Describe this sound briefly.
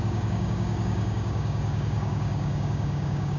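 Mercedes E63 AMG S 5.5-litre twin-turbo V8 cold-starting, heard from inside the cabin: a brief crank.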